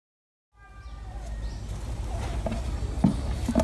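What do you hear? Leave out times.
Rubber wellington boots being pulled on, the rubber rubbing and scuffing, with a few sharp knocks as the boots hit the concrete floor.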